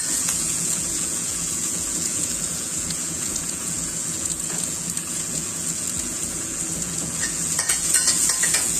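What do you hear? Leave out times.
Diced onion and chopped garlic sizzling in hot oil in a wok, with a metal wok spatula scraping and clicking against the pan as they are stirred.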